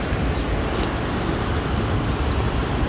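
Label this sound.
outdoor ambience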